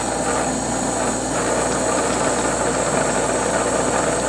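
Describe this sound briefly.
Glassblowing bench torch flame hissing steadily while hot glass is worked in it, with a steady low hum underneath.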